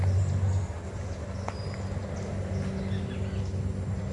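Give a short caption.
Outdoor ambience: a few short, high bird chirps over a steady low hum.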